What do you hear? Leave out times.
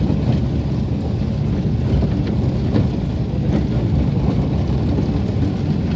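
Steady low rumble of a vehicle driving along a paved road, heard from on board.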